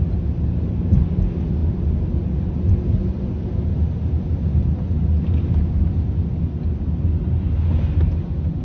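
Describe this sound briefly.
Low road and engine rumble of a car being driven, heard from inside the cabin.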